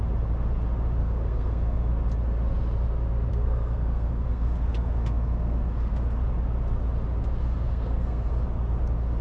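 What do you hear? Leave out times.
MAN TGX 18.440 truck driving at a steady pace: an even engine drone with tyre and wind noise, unchanging throughout.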